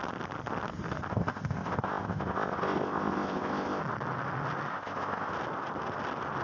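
Steady rushing of a broad, muddy flash flood pouring across a wide valley floor, with wind buffeting the microphone.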